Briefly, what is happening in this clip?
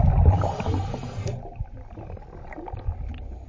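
Scuba regulator breathing heard underwater: five irregular bursts of exhaled bubbles rushing past the microphone, the last one long, with quieter water noise between.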